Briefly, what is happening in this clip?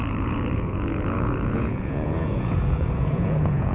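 Several motocross dirt bikes racing past, their engines revving up and down with each throttle and gear change.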